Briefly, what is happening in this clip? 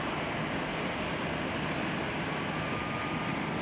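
Loud, steady noise of airliner jet engines running at an airport, unchanging in level throughout.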